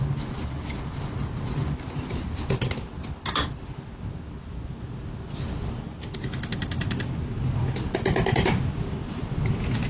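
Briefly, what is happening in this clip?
Metal teaspoons stirring and scraping against ceramic bowls, dissolving dry yeast, salt and sugar in water. A few light taps and clinks come first.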